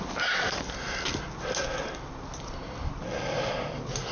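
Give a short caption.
Footsteps crunching through dry leaf litter, with twigs and branches cracking and brushing as someone pushes through woodland undergrowth. Short bird calls come and go in the background.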